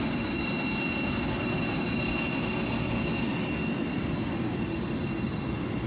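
Jet airliners on the airport apron: a steady low rumble with several high, even whining tones over it, typical of a parked jet's auxiliary power unit or idling engine.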